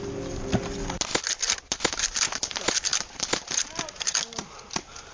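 Airsoft guns firing in a short exchange: a quick, irregular string of sharp snaps and cracks starting about a second in and lasting about three seconds.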